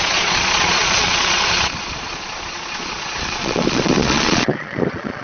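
Diesel engine of a Mercedes-Benz Atego fire engine idling close by, a steady loud noise for about two seconds. Then the sound drops to a quieter distant bed, with a short burst of low rumbling about three and a half seconds in.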